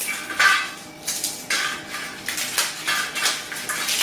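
Stale, dry roti being torn and snapped by hand into pieces: a string of irregular crisp cracks, about two a second, with pieces dropping onto a stainless steel plate.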